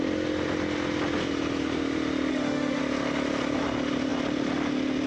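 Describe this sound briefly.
KTM 350 EXC dirt bike's single-cylinder four-stroke engine running under way on a gravel road.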